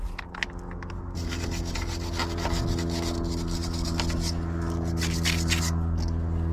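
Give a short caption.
Hand tools clinking and scraping on the engine as the thermostat housing is bolted up.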